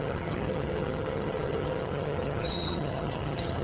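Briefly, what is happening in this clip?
Bobcat mini-excavator's diesel engine running steadily under hydraulic load, with a low drone and tones that shift as the Rototilt tiltrotator bucket swings, tilts and digs.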